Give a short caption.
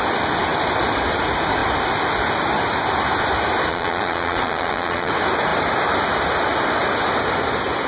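Floodwater rushing steadily over a flooded road and through woodland, a constant sound of fast-flowing water.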